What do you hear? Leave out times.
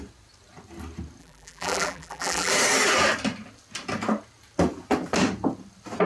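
Bar clamps being released and taken off a plywood panel.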